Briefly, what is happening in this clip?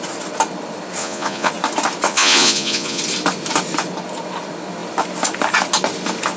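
Sporadic light clicks, taps and small knocks of hand work on a wooden workbench, with a faint steady hum underneath and a few louder clusters of clatter.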